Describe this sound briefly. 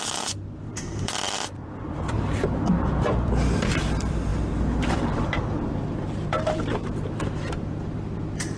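MIG welder tack-welding a steel repair patch in place.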